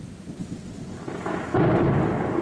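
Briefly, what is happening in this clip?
Thunder rumbling in two long rolling peals.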